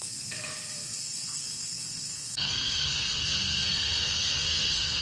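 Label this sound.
insects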